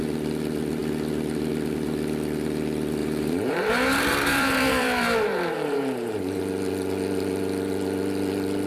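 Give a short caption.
Engine of a homebuilt helicopter running on the ground and turning the main rotor through a chain drive.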